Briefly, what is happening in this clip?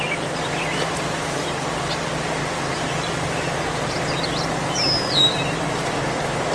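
Birds calling over a steady open-air hiss and low hum.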